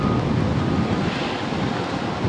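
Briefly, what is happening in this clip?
Wind buffeting the microphone over a low rumble.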